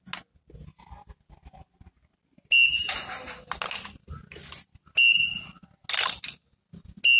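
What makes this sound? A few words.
dumbbells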